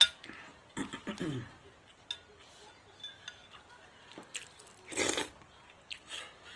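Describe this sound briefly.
Eating sounds: scattered clicks and clinks of chopsticks and tableware against the bowl and food tray, with chewing of a rice ball.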